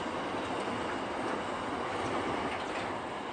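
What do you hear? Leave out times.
Diesel-hauled coal train passing at a distance: a steady rumble and clatter of the wagons' wheels on the rails, with the locomotives working at the head.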